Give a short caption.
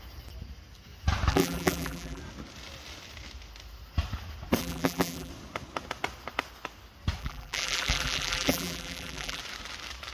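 Aerial fireworks display with shells bursting in a string of booms and sharp bangs.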